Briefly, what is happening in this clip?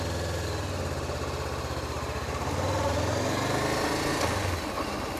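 2014 Honda CBR500's 471 cc parallel-twin engine pulling away at low speed.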